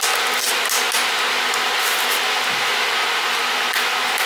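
Light clicks and taps from a Yashica 35 mm camera body being turned and handled with its bottom plate off, a cluster in the first second or so and two more near the end, over a steady faint hiss.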